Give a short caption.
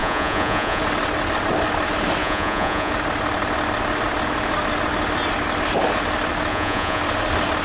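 A heavy vehicle engine runs at high revs.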